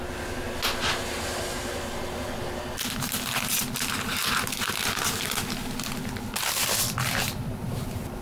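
Thin plastic drawstring bag crinkling and rustling in the hands as it is opened and a towel pulled out of it. There is a single rustle about a second in, then a busy run of crackly rustles from about three seconds in, loudest near the end.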